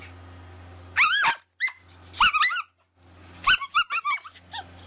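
A dog making short, high whining yowls that rise and fall in pitch, in three bouts, with a low steady rumble in the pauses between them.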